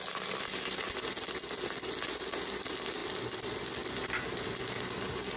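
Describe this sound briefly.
Sliced red onion sizzling in hot oil in an enamelled cast-iron pot.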